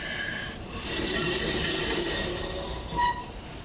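Gas stove burner lit on high, its flame hissing steadily and swelling to a brighter hiss about a second in before easing off near the end.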